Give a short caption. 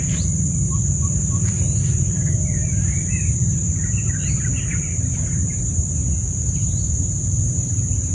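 Field ambience: a steady high-pitched insect drone, with faint scattered bird chirps and short calls over a low steady rumble.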